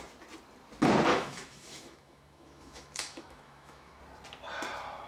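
Stiff signs being handled and swapped: a sudden loud rustle and clatter about a second in, a sharp tap around three seconds, and a shorter rustle near the end.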